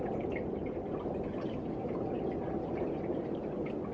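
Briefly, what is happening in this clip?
Water lapping and trickling at a lake's rocky edge.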